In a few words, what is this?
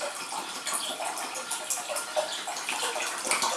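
pouring liquid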